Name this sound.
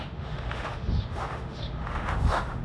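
footsteps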